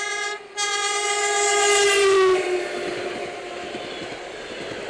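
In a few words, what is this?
electric train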